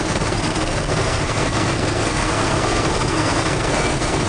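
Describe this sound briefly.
Steady engine and tyre noise from inside a vehicle cruising on a highway, a constant low rumble with road hiss.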